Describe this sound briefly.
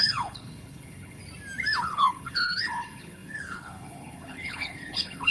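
Black-naped oriole (kepodang) calling in the wild.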